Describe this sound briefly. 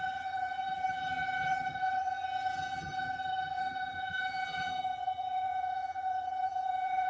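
Federal Signal 2001-130AC rotating electromechanical warning siren sounding a steady alert tone as a test, its level swelling and dipping as the horn turns.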